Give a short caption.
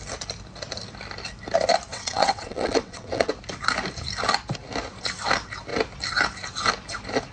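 Hard ice being bitten and chewed close to the microphone: a fast, uneven run of sharp crunches and cracks.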